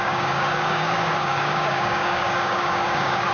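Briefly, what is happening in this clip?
Off-road side-by-side engines idling steadily.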